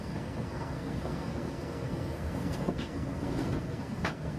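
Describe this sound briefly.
Tokyo Metro 05 series commuter train running between stations, heard from inside the car: a steady rumble of wheels on rail with scattered clicks as the wheels pass over rail joints.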